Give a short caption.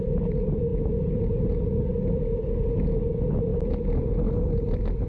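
Wind rushing over the microphone of a camera mounted on a moving road bike, a loud steady roar with a constant low drone underneath.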